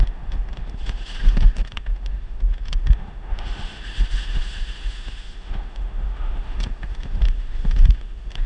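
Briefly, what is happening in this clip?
Mountain bike descending fast over a rough trail: wind buffets the microphone with a steady low rumble, and the bike rattles over bumps in frequent clicks and knocks.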